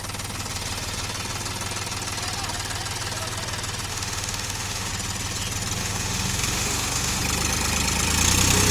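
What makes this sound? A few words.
tractor engine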